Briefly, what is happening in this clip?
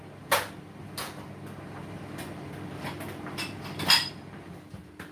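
Indesit IDC8T3 condenser tumble dryer running mid-cycle: a steady motor and fan hum with irregular knocks and clinks as the load tumbles against the drum.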